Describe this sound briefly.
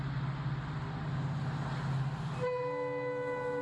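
WDP4D diesel locomotive approaching and passing at speed, its engine drone growing steadily louder.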